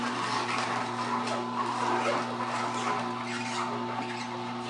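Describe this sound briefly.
Horizontal masticating juicer running with a steady motor hum while its auger crushes bok choy pressed down the feed chute with a plunger, giving an uneven crackling, crunching rustle over the hum.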